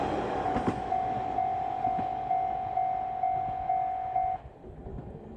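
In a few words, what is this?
level crossing bell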